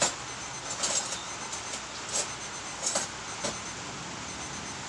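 About five short, sharp clicks and knocks at uneven intervals over steady background hiss, the loudest about a quarter second in.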